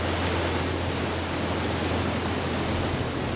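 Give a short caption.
Ocean surf breaking and washing over a rocky shore, a loud, steady rush of noise.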